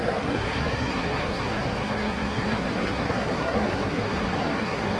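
Fire engine's diesel engine idling steadily: a constant low rumble with an even hum under it.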